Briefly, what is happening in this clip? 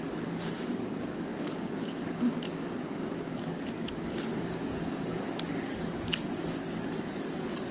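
Noodles being eaten straight off plates without hands: soft wet slurping, mouthing and chewing with small scattered clicks over a steady low hiss.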